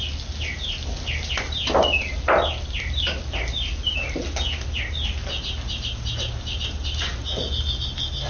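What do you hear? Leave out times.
Chicken pieces frying in melted butter in an iron spider skillet over hearth coals, with a steady sizzle. A few sharp clicks come through.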